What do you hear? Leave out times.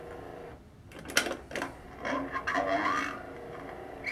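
The talking voice unit in a 1974 G.I. Joe Trouble Shooter's communicator box playing a recorded phrase too slowly, so the words come out drawn-out and unclear.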